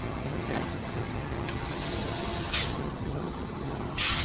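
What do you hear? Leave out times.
Water well drilling rig's power unit running steadily while its control-panel levers are worked, with three sharp hissing bursts from the rig's valves.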